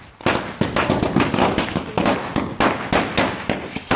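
A string of firecrackers laid on the ground goes off in rapid, irregular bangs, after a brief lull just at the start.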